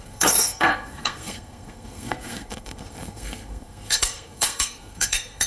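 Kitchen knife tapping on a wooden cutting board as tomatoes are sliced, and a metal utensil clinking against a small glass bowl as diced tomato is scraped out onto the pizza. There are a few sharp ringing clinks about half a second in and a quick run of taps near the end.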